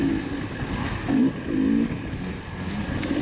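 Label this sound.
dirt bike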